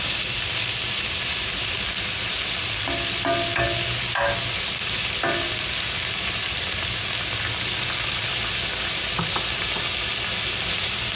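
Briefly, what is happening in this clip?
Sliced onions frying gently in olive oil in a white enamelled pan: a steady soft sizzle with scattered small pops.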